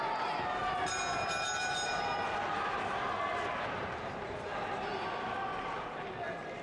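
Shouting voices from around a boxing ring, with a brief high metallic ringing about a second in.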